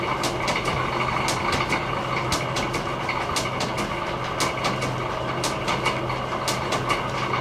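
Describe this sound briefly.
Workshop belt drive running: an electric motor driving belts and pulleys that carry power to the machines. It makes a steady mechanical hum with a few steady tones, and frequent irregular clicks run through it.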